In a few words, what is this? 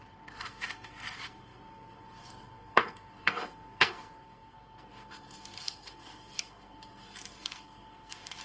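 vegetable peeler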